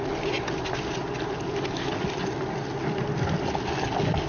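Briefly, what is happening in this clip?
Cardboard egg-crate flats in a dubia roach bin rustling and scraping as they are handled, with scattered crinkles and sharp taps.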